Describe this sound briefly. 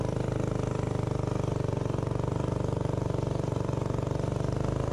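Tillotson 212 single-cylinder four-stroke engine on a Doodlebug minibike at full throttle, accelerating from a near standstill.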